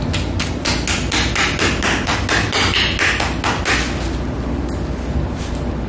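Gloved hand striking the sole of a bare foot in quick percussive massage strokes, about four a second for some three seconds, starting about half a second in.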